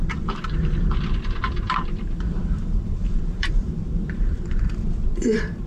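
Light clicks and taps of kitchen utensils against containers as soft coconut oil is scooped out and weighed, with a short squeak near the end.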